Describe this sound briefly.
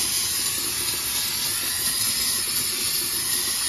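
Aerosol can of brake cleaner spraying, hissing, onto a drum brake's shoes and backing plate. There are several short sprays with brief pauses between them.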